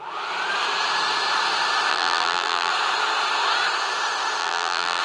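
Electric blower-powered toilet-paper cannons switched on and running: the motors spin up to a steady whine within about a second, then a continuous rush of air. The rolls were loaded wrong, so the blowers run without the paper flying.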